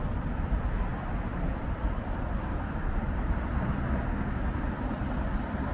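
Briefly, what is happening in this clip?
Busy city street ambience: a steady rumble of traffic with people's voices mixed in.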